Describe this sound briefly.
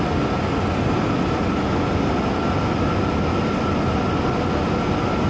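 Wave soldering machine running: a steady mechanical hum and hiss with one constant high whine, as the electric solder pot is driven along its chain track.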